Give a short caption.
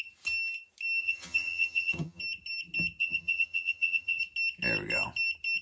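Non-contact voltage detector of a GVDA 168B clamp meter beeping at live voltage.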